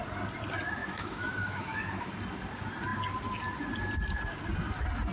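Gloved hands breaking open a waffle-wafer ice cream sandwich: faint scattered crackles and clicks of the wafer, with a few soft handling thumps near the end.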